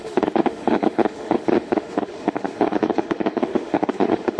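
Fireworks barrage going off in a rapid, continuous string of loud pops and crackles, many reports a second.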